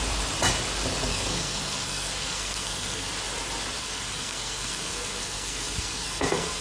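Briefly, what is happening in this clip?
Onions and bell peppers sizzling steadily in oil in a nonstick frying pan while a wooden spoon stirs them, with a few sharp knocks of the spoon against the pan.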